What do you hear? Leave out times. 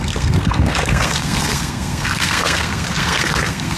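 Bare hands pushing through wet grass and scooping soft mud, with scattered rustles and wet squelches.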